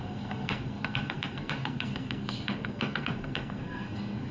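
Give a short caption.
Keys being pressed on an AULA F98 Pro mechanical keyboard with transparent polycarbonate keycaps and linear switches.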